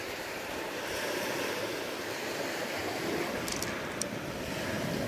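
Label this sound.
waves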